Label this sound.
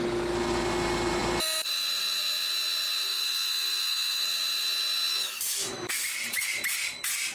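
lathe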